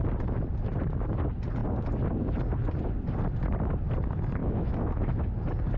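Wind buffeting the microphone of a camera on a moving fixed-gear bicycle, loud and steady, with quick irregular clicks and knocks running through it.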